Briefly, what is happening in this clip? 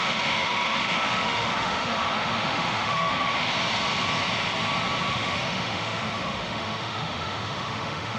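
Jet airliner's turbofan engines running steadily.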